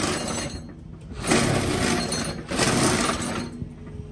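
Excavator-mounted hydraulic vibratory attachment rattling hard on top of a wooden dock piling, driving it into the bottom. It runs in three bursts of about a second each with short pauses between them, then stops near the end, leaving the excavator engine humming steadily.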